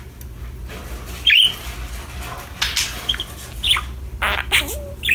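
Budgerigar giving short chirps. The loudest is a quick downward-sweeping chirp about a second in, and several more short chirps and clicks come in the last couple of seconds.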